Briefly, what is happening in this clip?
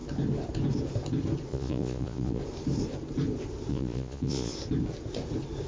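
Bread dough being kneaded by hand on a wooden board.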